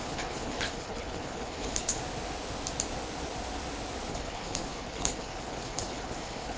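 Computer mouse buttons clicking: about eight scattered sharp clicks, some in quick pairs, over a steady background hiss.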